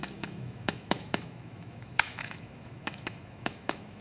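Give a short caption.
Foil wrappers of chocolate surprise eggs crinkling and crackling as hands handle and turn the eggs, in many sharp, irregular crackles.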